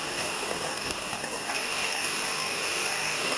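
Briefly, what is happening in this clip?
Steady engine and road noise of a vehicle on the move, with a constant high whine.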